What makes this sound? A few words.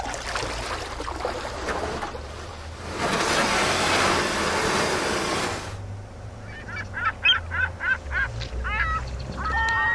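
goose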